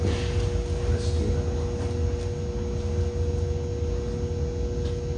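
Steady room hum: a low rumble with a faint steady tone held over it, and a few faint rustles.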